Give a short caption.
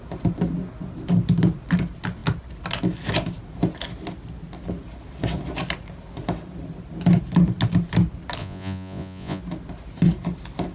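A deck of tarot cards being shuffled by hand, a run of irregular clicks and short flutters.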